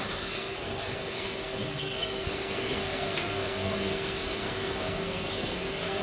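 Boccette ball rolled by hand across a billiard table's cloth, a low steady rumble, with a light click near the end as it comes up to another ball.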